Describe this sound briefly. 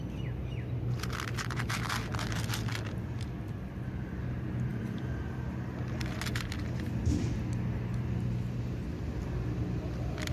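Egyptian Mau cat crunching dry kibble from a plastic plate.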